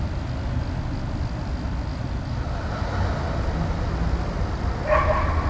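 Two short pitched animal calls, about a second apart near the end, over a steady low outdoor rumble.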